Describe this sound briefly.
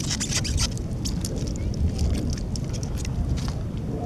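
Low steady rumble of wind and water against the microphone.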